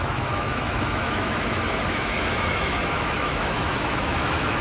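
Steady, even rushing noise of factory background machinery, with no distinct knocks or tones standing out.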